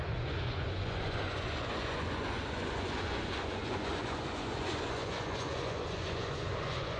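Boeing 737-800 BBJ2's twin CFM56-7B turbofan engines at approach power as the jet comes in to land with its gear down: loud, steady jet noise with a faint high whine over it.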